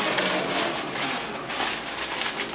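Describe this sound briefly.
Aluminium foil crinkling and rustling as it is pressed down and crimped over a disposable aluminium foil pan.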